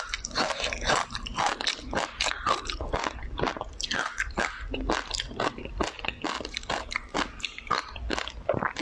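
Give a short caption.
Close-miked crunching and chewing as a hard, brittle food is bitten.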